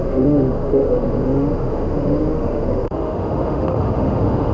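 Steady low rumble of stormy wind on the microphone, with faint voices in the background and a brief drop-out about three seconds in.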